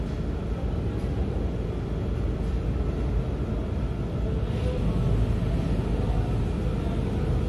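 Steady machinery noise in a laundry room: a continuous low rumble with a faint steady hum, and a brief hiss about four and a half seconds in.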